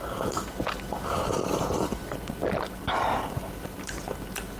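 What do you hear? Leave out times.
Close-up eating sounds of instant cup noodles: sips and slurps of broth and noodles and chewing, in several short noisy stretches, over a run of sharp little clicks and taps.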